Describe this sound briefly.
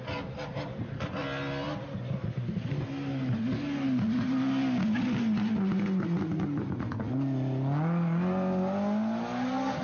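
Rally car engines at competition speed on a tarmac stage, the revs rising and falling over and over through gear changes and braking.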